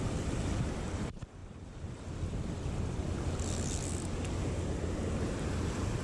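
Rough surf washing over the rocks, with wind buffeting the microphone. The noise drops sharply for a moment about a second in, then builds back up.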